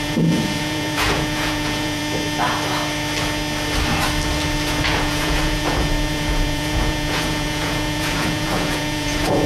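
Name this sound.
telephone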